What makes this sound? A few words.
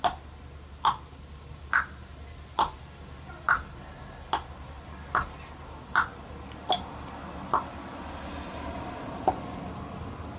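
clicks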